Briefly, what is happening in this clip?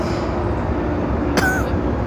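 An MTR M-Train heard from inside the car as it runs through a tunnel: a steady rumble of wheels on rail with a faint high whine.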